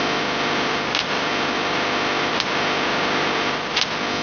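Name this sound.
ticking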